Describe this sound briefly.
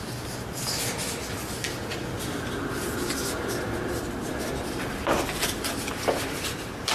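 Paper pattern rustling and rubbing as it is handled on a cutting mat.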